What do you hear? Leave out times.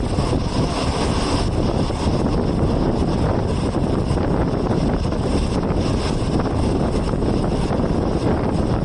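Wind rushing past the open window of a moving, non-air-conditioned green passenger coach, buffeting the microphone, over the steady running rumble of the train on the track.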